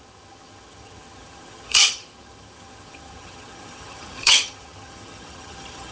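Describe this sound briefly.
Cheap double-action OTF automatic knife firing its blade out and snapping it back, worked by its thumb slider.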